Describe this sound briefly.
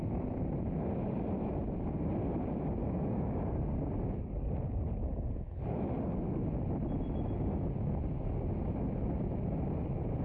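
Wind rushing over a helmet-mounted GoPro's microphone during descent under an open parachute canopy: a loud, steady rush that drops away briefly several times.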